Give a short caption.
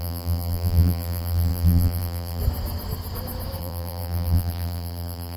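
Insects chirping steadily in the grass, a continuous high buzz with a higher, rapid even pulsing above it, over a low, uneven rumble on the microphone.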